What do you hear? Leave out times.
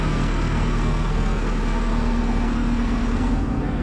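A motor vehicle's engine idling steadily close by, a low rumble with a steady hum, amid street traffic.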